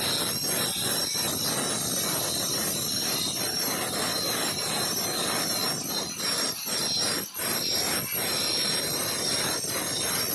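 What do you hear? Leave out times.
Handheld electric angle grinder with an abrasive disc grinding the edge of a granite stair tread to shape its molding.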